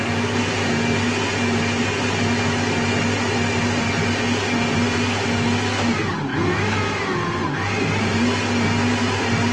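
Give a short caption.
Countertop blender motor running steadily with a steady whine, blending a fruit-and-milk smoothie.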